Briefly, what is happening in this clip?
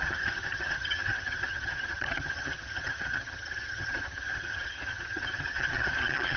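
Mountain bike ridden along a dirt singletrack through brush: an uneven rattle and rustle of the bike and vegetation over a steady high-pitched drone.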